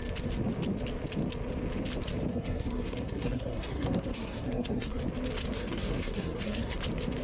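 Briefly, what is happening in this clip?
Bicycle riding along a trail: steady tyre rolling noise mixed with wind on the microphone, with a faint steady hum.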